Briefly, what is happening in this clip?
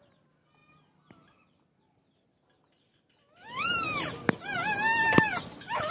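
Newborn puppies whining and squealing in high, arching cries. They come in two bouts.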